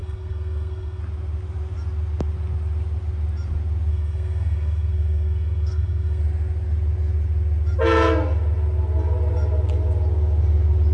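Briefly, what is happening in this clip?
Amtrak Genesis P32AC-DM diesel locomotive 702 approaching with its passenger train.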